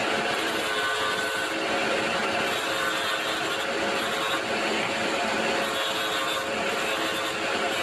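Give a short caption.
Angle grinder running, its disc grinding leftover nickel strip off the ends of 18650 lithium-ion cells: a steady motor whine with a high rasping that comes and goes as the cell is pressed to the disc.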